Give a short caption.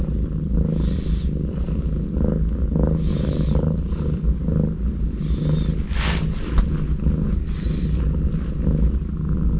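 Domestic cats purring in a low, continuous, fast-pulsing rumble, with a few light rustles.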